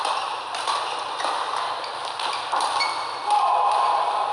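Badminton rackets striking the shuttlecock in a quick rally: a string of sharp pings, roughly one every half second. A voice rises over them near the end.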